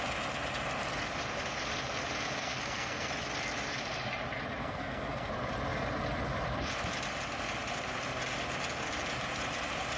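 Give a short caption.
Stone crusher machine running: a steady, dense mechanical noise of rock being crushed, with a low engine hum underneath.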